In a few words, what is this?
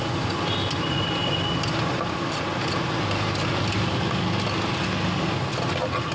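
motorcycle engine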